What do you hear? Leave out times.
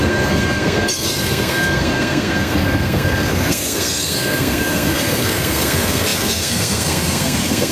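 Freight cars of a long freight train rolling past on a curve, their steel wheels rumbling and clattering over the rail joints.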